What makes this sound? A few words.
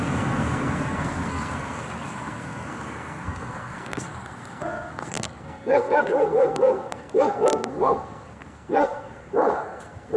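dog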